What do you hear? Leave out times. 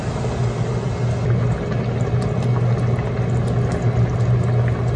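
Daikon and fried tofu sizzling in oil in a frying pan.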